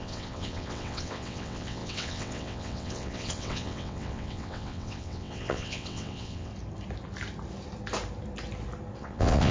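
Pork bubbling and sizzling in its own juices in a steel wok while a wooden spatula stirs it, with scattered clicks and scrapes. A short, louder burst of noise comes near the end.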